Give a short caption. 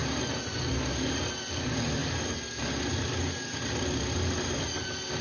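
Electric drill with a 25 mm spade bit boring through a wooden door. It runs steadily under load, its pitch dipping now and then as the bit bites.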